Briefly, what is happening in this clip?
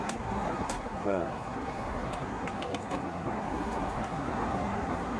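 Steady airliner cabin noise inside an Airbus A330-300: a constant hiss and rumble with a few faint clicks scattered through.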